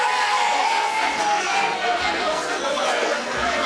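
A crowd of many voices speaking and calling out at once, with one voice drawn out on a long, slightly falling note over the first two seconds.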